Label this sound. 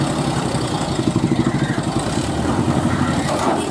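truck engine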